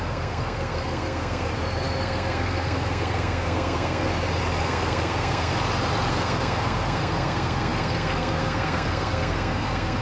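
Tour bus engine idling, a steady low rumble that holds even throughout.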